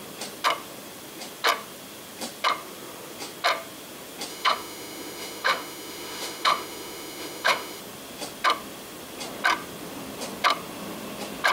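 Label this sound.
clock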